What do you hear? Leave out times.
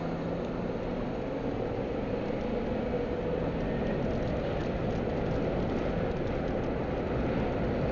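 Car running on the road, heard inside the cabin: a steady mix of engine and tyre noise that grows a little louder as the car picks up speed along the road.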